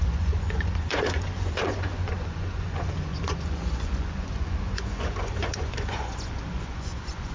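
Steady low engine-like rumble, as of an idling vehicle, under a few sharp knocks and clunks of items being handled, the two loudest about one and two seconds in.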